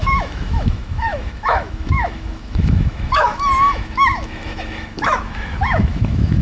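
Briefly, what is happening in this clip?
A noisy dog yipping and whining over and over in short, high calls that fall in pitch, with a low rumble underneath.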